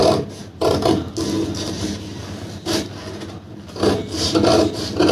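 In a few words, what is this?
scissors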